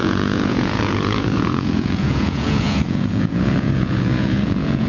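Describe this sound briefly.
A pack of youth ATVs racing, many small quad engines running together at full throttle, with the pitch rising and falling as riders accelerate and shift up the hill.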